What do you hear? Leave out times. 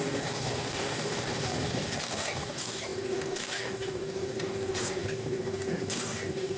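A machine running with a steady hum, with about six sharp knocks or clicks at uneven intervals over it.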